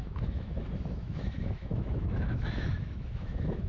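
Strong wind buffeting the camera's microphone: a gusting low rumble.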